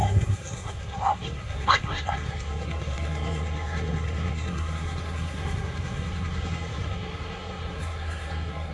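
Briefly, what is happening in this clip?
Jeepney engine and road noise heard from inside the open rear passenger cabin.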